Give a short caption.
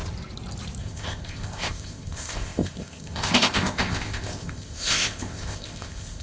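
A thin stream of water trickling and dripping from the open end of a cut 10-inch PVC condenser-water pipe onto wet gravel, under a steady low hum.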